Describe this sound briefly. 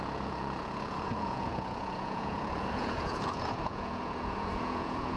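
Onboard sound of a racing kart at speed: the engine runs with a steady drone that slowly rises and falls in pitch, over a continuous low rumble.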